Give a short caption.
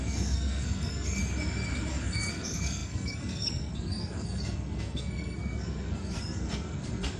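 Goods train of covered wagons hauled by WDG4D diesel locomotives rolling past on the next track: a steady heavy rumble of wheels on rail.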